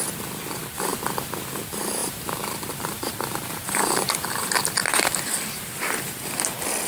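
Tabby cat purring close to the microphone, with a few sharp clicks a little past the middle, the loudest about four and a half seconds in.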